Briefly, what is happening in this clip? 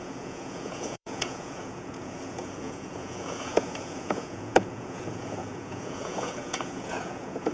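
Irregular sharp clicks and knocks over a steady background hum, from a sewer inspection camera's push cable being pulled back out of the line.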